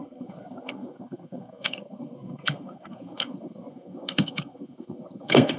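Scattered clicks and taps from someone working a computer, about seven in all over a faint hum. The loudest comes about five and a half seconds in, as the screen moves on to the next entry.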